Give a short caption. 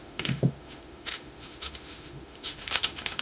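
Packaging crinkling and tearing as a stack of photocards is unwrapped and handled.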